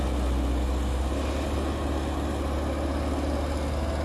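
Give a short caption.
Diesel engine of a CAT tracked hydraulic excavator running steadily, its loudness rising and falling as it digs soil and swings loaded buckets over to a dump truck.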